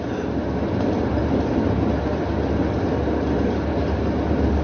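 Steady low background rumble with no distinct sounds standing out over it.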